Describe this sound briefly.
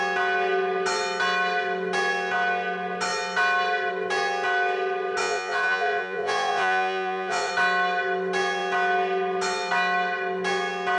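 Church bells tolling a death knell (glas).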